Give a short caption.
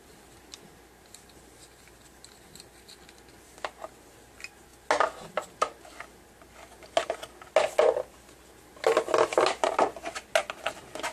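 Vintage Christmas color wheel being assembled by hand: its metal motor-and-socket bracket and red plastic housing clicking, scraping and rattling against each other. After a nearly quiet start come scattered clicks and scrapes.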